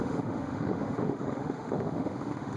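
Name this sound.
ATV engine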